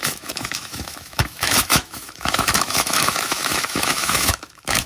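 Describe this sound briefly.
Padded paper mailer being torn open and handled.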